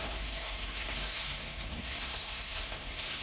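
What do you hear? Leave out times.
Cooked rice being stirred and turned with a wooden spatula in a stainless steel pan over the hob, a scraping rustle with light sizzling from the oil tempering underneath.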